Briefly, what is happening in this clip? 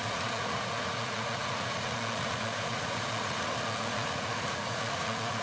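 TRIBINE combine running steadily while harvesting corn with a Drago GT corn head.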